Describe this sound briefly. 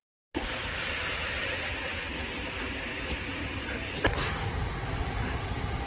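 After a brief dead silence, a steady outdoor rush of flowing river water and wind on the microphone, heavy in low rumble.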